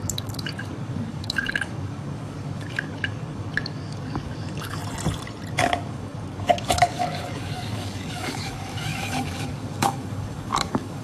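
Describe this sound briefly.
Strawberry ice tea squeezed out of a paper drink carton through its bent straw into a glass.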